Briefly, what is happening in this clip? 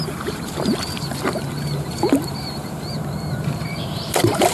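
A hooked fish thrashing at the water's surface near the bank.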